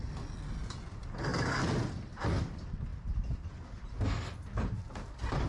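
Enclosed equipment trailer's rear door and ramp being handled with a loud metal clatter and rattle about a second in, then several heavy thuds of steps and gear on the trailer's hollow wooden floor.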